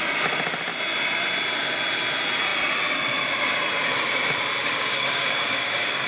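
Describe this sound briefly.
A few light clicks.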